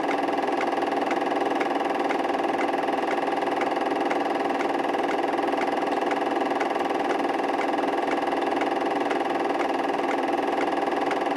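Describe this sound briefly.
A steady mechanical hum made of several held tones, unchanging in level and pitch throughout.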